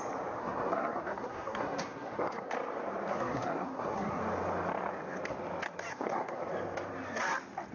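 Skateboard wheels rolling on smooth concrete paving, with a few sharp clacks of the board, the loudest near the end.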